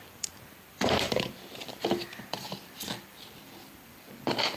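Large hollow plastic surprise egg being handled and pulled open: one sharp knock about a second in, then a few lighter plastic clicks and taps.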